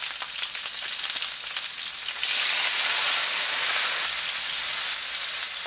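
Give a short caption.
Pieces of pork cartilage sizzling in oil in a nonstick frying pan. The hiss is steady, stepping up and down in level a few times, with a few faint taps.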